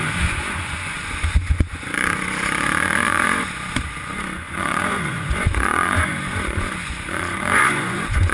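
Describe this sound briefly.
2008 Honda CRF250R's single-cylinder four-stroke engine being ridden hard, revving up and falling off again and again as the throttle opens and closes.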